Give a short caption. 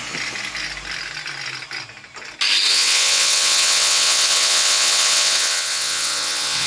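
Angle grinder with a thin cutting disc running and cutting notches into a square steel bar, its whine wavering as the disc bites.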